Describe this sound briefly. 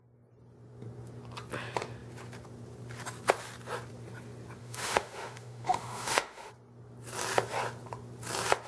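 Papery onion skin being peeled off by hand, crackling and tearing.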